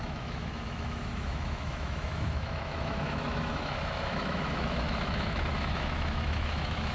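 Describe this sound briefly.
Isuzu NPR HD box truck's engine idling steadily, a low even hum.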